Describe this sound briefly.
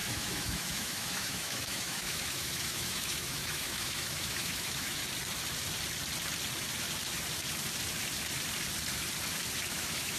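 Heavy rain falling steadily, a dense hiss of drops hitting the ground, gravel and standing water.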